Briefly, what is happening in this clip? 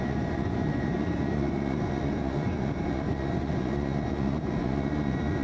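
Airbus A330-200's jet engines at takeoff thrust, heard from inside the cabin over the wing: a loud, steady noise with a high whine, as the airliner climbs out just after liftoff.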